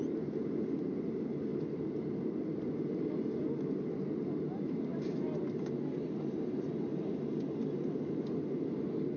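Cabin noise inside a Boeing 737-700 taxiing after landing: a steady rumble from the idling CFM56-7B engines and the cabin air, with a faint steady high whine over it.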